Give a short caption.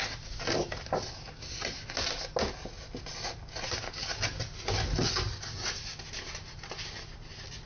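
White cardstock being bent and creased by hand along a curved fold: uneven rustling and scraping of the paper, with scattered light clicks and taps.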